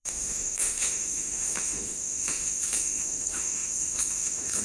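Steady high-pitched chirring of crickets, with scattered light clicks and taps from hands and food on plastic plates, the loudest a sharp click a little under a second in.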